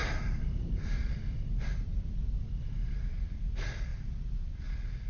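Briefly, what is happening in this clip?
A man's heavy, frightened breathing.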